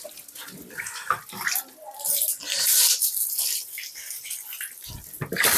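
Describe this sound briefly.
Water splashing irregularly over the plastic body and tub of a semi-automatic washing machine as it is rinsed down by hand, with scattered knocks and rubbing.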